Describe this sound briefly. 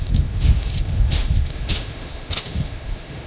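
Wind rumbling unevenly on the microphone in gusts, with a few faint scattered clicks.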